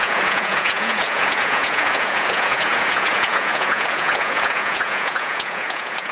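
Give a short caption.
Large audience applauding steadily, many hands clapping at once.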